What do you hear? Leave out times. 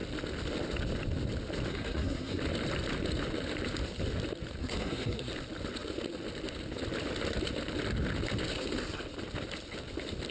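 Mountain bike riding fast down a rough dirt trail: a continuous rumble of tyres and suspension over the ground, with frequent rattles and knocks from the bike.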